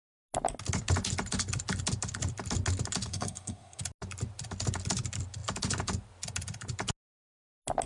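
Rapid typing on a computer keyboard: a fast run of keystrokes with a brief pause about halfway, stopping shortly before the end. It is followed by two quick clicks near the end.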